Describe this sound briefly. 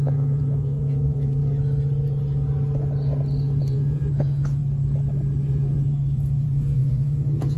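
A metal ladle scraping and clinking against a steel wok as meat stir-fries and sizzles over a wood fire.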